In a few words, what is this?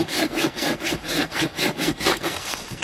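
hand saw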